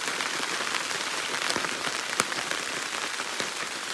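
Rain falling steadily on a taut tarp overhead, a constant hiss with single heavier drops ticking sharply now and then.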